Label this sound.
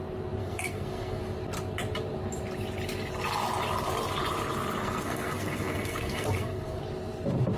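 water tap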